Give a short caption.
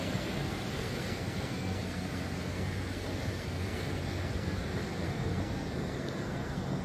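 Steady rush of ocean surf and wind, with wind buffeting the microphone.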